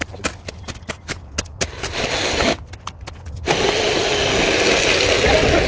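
Shovel chopping and scraping into clay soil and roots: a quick run of sharp knocks and scrapes. After a short pause, a loud steady rushing noise begins about three and a half seconds in and continues.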